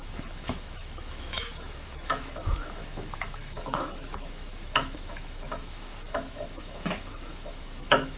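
Irregular light metallic clicks and taps as a bicycle pedal is turned by hand to thread it onto the right crank of a magnetic indoor cycling bike.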